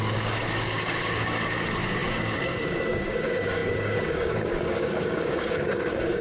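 Diesel fuel being pumped through a filling-station nozzle into a pickup truck's tank: a steady hum with the rush of fuel flowing into the filler neck.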